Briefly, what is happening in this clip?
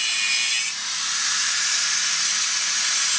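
Electric angle grinder with an abrasive cut-off disc cutting through a steel motorcycle brake disc rotor: a steady, loud high-pitched grinding hiss.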